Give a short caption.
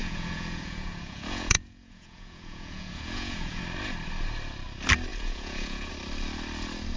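Dirt bike engine running under a rider, its pitch rising and falling as the throttle is worked along the trail, with clatter from the bike over rough ground. A few sharp knocks cut through.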